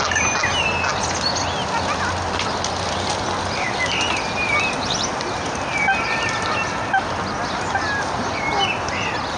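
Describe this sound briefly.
Newly hatched swan cygnets peeping: many short, high chirps scattered throughout.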